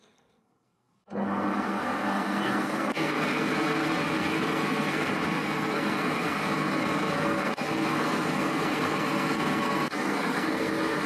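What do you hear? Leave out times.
After a few faint clicks, a power tool runs loudly and steadily while a steel pin is sanded against its abrasive belt. It stops suddenly.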